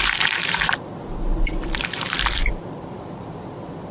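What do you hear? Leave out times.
Close-up handling sounds of makeup being repaired: a string of sharp taps and clicks from tools against cosmetic containers.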